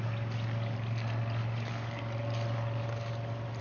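A steady, low-pitched mechanical drone, like a motor or engine running at constant speed, holding one pitch without change.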